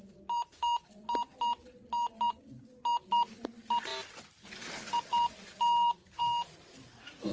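A metal detector giving short, high beeps, singly and in pairs, over and over: it is signalling a buried metal target, one the detectorist calls a good signal. About halfway through there is a rustling, scraping noise, and near the end a short low noise.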